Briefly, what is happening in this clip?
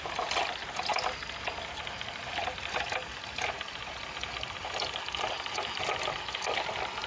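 Radio-controlled model truck driving over cobblestone paving while towing a trailer: a busy mechanical rattle of its gears and drivetrain, with clicking as the wheels roll over the stones.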